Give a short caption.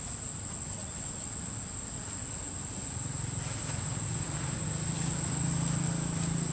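Outdoor forest ambience: a steady high-pitched insect drone throughout.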